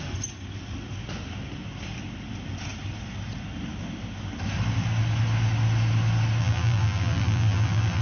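Petrol station fuel dispenser's pump motor switching on nearly five seconds in and running with a steady low hum. Before that there is a brief sharp click and a steady background noise.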